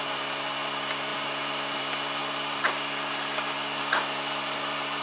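2010 Jeep Wrangler Unlimited Rubicon's 3.8-litre V6 running steadily at low revs as it crawls over rocks, with a steady high whine over it. Two faint knocks come about three and four seconds in.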